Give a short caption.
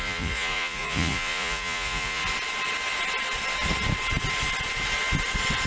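Steady whine of machinery with several fixed tones over a hiss, with an irregular crackling rumble underneath, during welding work on a ship's anchor chain.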